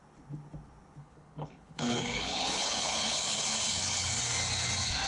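Miter saw starting up about two seconds in and its blade cutting through a wooden 4x4, loud and steady. Before that, a few light knocks as the timber is handled.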